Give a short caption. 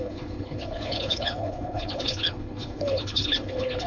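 White doves cooing over and over in low notes, with small finches chirping high and quick around them.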